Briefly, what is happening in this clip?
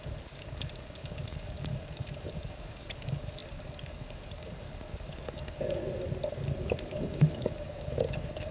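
Muffled underwater sound from a camera in a waterproof housing: water sloshing and bubbling.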